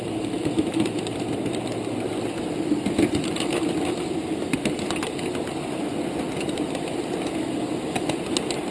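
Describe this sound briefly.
Ride-on miniature train running along its track.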